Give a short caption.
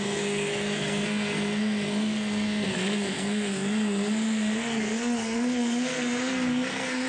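Diesel pickup truck engine held at full throttle while pulling a weight-transfer sled, with a thin high whine over the engine note.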